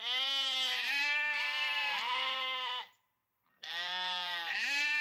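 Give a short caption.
Sheep bleating in several long, wavering calls.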